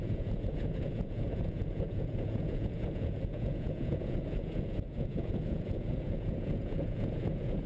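ZAZ Tavria's engine running steadily under load, heard from inside the cabin, as the car on wheel chain straps fails to get up a muddy slope from a standstill.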